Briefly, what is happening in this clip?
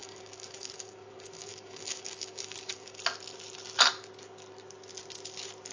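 Plastic biscuit wrappers crinkling and clicking as they are torn open, with the odd knock of biscuits dropped into a plastic chopper bowl.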